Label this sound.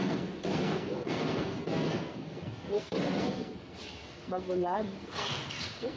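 thuds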